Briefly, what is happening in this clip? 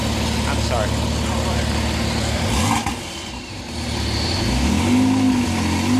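Lykan HyperSport's twin-turbocharged flat-six running: idling.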